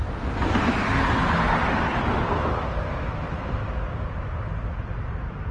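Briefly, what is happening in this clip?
Road traffic on the bridge overhead: a steady rumble with swells as vehicles pass.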